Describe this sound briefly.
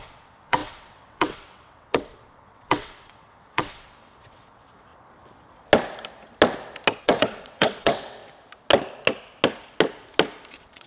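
Wooden wedges being hammered into a log with a wooden mallet and an axe to split it lengthwise.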